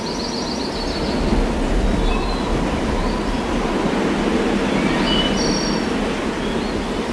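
Birds chirping and trilling now and then over a steady background hiss with a low rumble.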